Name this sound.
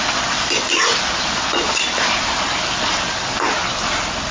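frying pan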